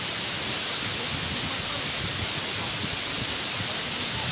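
Mumlava waterfall: water pouring steadily over rock ledges into a plunge pool, a continuous rushing noise that holds the same level throughout.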